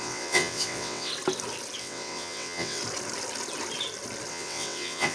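Black chickpea curry bubbling and sizzling in an open pressure cooker as its cooking liquid boils off, while a spoon stirs it and knocks sharply against the pot a few times.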